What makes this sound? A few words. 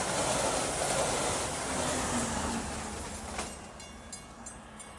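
crossing bell, train horn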